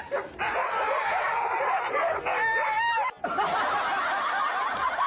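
A dense jumble of several dogs barking and yelping together, with laughter mixed in; it breaks off for an instant a little past three seconds and resumes.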